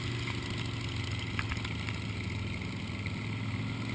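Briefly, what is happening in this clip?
Harley-Davidson V-twin motorcycle engine running at road speed, heard from a camera on the bike with wind rushing over the microphone.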